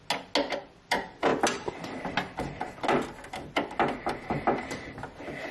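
Irregular clicks and knocks of a screwdriver working loose the hydroblock securing screw inside a combi boiler's metal casing, about three or four sharp ticks a second. A faint steady whine comes in about four and a half seconds in.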